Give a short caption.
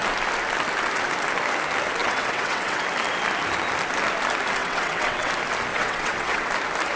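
Concert audience applauding steadily after an orchestral performance.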